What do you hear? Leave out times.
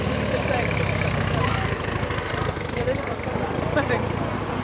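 Classic cars driving slowly past one after another, their engines running at low revs.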